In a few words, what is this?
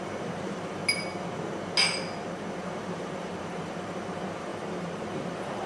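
drinking glass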